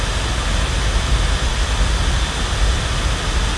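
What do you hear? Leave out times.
Steady low background rumble and hiss with no clear source.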